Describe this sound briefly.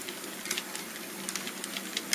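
HO scale model steam locomotive and hopper train running past on the layout.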